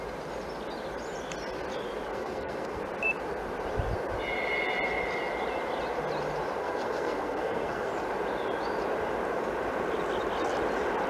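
Steady rumble of a distant ET2M electric multiple unit running along the line, slowly growing louder, with a short high tone about four and a half seconds in.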